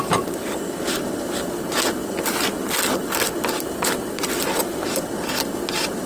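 Kitchen utensil sounds from preparing bread with cream cheese: a sharp double knock right at the start, then scattered light clicks and knife scrapes. Under them runs the steady low hiss of a pot of water simmering on the stove.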